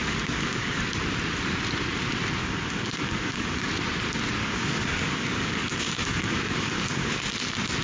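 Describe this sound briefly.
Wood campfire crackling faintly.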